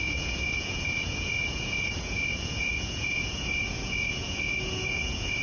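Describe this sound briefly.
Night chorus of crickets and other singing insects.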